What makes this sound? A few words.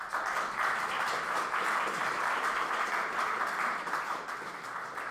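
audience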